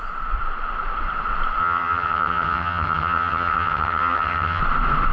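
Steady, unbroken drone of a Brood X periodical cicada chorus, over the rush of a shallow stream riffle.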